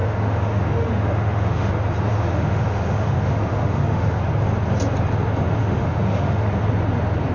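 KiHa 183 series diesel multiple unit running into a snowbound station: a steady rumble of engines and wheels on the rails, with one short sharp click about four and a half seconds in.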